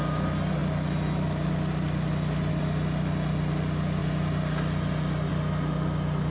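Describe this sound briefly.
Diesel engine of a John Deere knuckleboom log loader running steadily while it handles logs, a constant low drone with no breaks.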